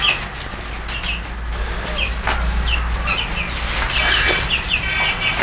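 Chickens clucking faintly: a scatter of short calls, busiest near the end.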